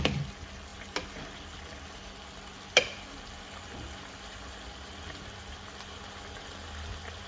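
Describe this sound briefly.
Mixed vegetables (cauliflower, potatoes and spinach in masala) cooking in a pan with a steady low sizzle.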